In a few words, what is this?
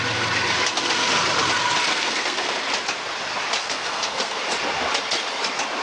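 passenger train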